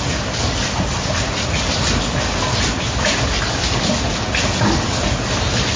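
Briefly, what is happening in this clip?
Steady heavy rain falling on a paved yard, with a few short splashes or knocks.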